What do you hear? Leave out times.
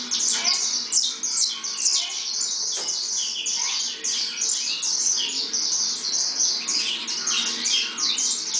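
Many caged saffron finches chirping and singing together: a dense, continuous chatter of short, high calls.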